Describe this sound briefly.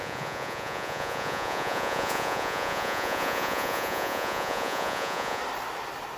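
Metra commuter train led by an EMD F40PH diesel locomotive passing at speed. The engine's drone builds as it approaches, is loudest as the locomotive goes by, and drops in pitch.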